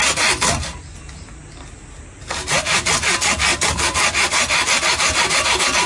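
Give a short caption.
A hand saw cutting through a thin wooden stick in fast, even back-and-forth strokes.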